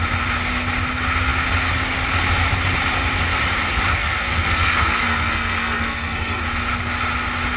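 Motorcycle riding at steady speed: wind rushing over the rider-mounted camera, with the engine running steadily underneath.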